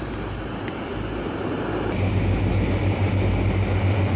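Burner of a windproof gas camping stove running under a pot. About two seconds in, a small motorboat's engine takes over with a low, steady, slightly pulsing drone.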